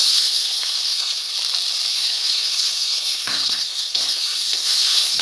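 Shallot and spice masala sizzling in hot oil in a stainless steel pan, with tomato sauce just stirred in. A spatula scrapes and knocks against the pan a couple of times about three and a half to four seconds in.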